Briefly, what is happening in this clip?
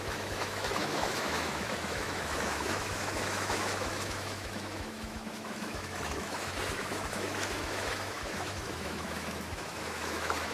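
Sea water washing and lapping against the rocks of a rocky shoreline: a steady rushing noise.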